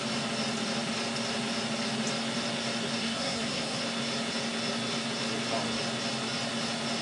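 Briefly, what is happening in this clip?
Electric stand mixer motor running at one steady speed, whipping egg whites in a stainless steel bowl.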